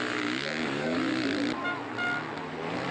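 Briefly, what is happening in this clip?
Enduro motorcycle engines revving hard, their pitch rising and falling continually with the throttle.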